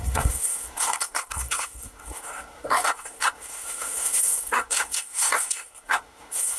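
Metal spoon scraping and clinking against an aluminium wok while chopped banana pulp is stirred, in short irregular strokes.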